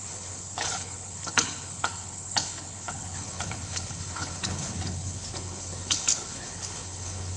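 Irregular sharp metallic clicks and clinks as a screwdriver pries and taps at the stuck thick steel washer on the drive shaft of a CAV rotary diesel injection pump, with an adjustable wrench holding the shaft. The clicks come in two groups, one about half a second in and one past the middle, over a steady low hum.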